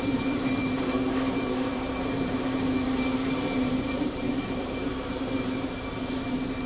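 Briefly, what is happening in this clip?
Corded electric leaf blower running with a steady motor whine.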